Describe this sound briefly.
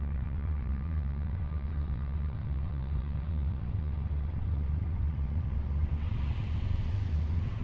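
Steady low engine rumble.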